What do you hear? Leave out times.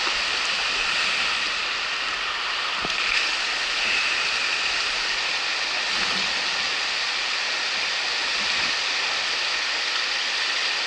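Shallow river riffle, water rushing steadily over rocks with an even hiss.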